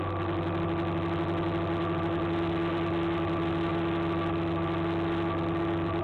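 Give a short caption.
Motor scooter engine running steadily while riding along at road speed.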